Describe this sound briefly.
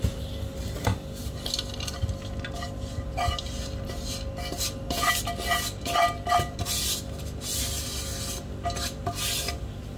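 A speckled enamel pot knocking and scraping against a metal pan as cooked rice is tipped and scraped out into it.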